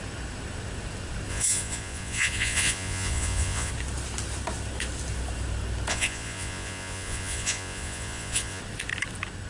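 A metal spoon clicking and tapping against a plastic feeding tub as pellets are pushed toward a turtle's mouth. The sharp taps come at irregular intervals, the loudest about one and a half seconds in, with a quick run of taps near the end.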